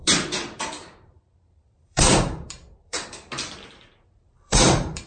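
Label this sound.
suppressed pistol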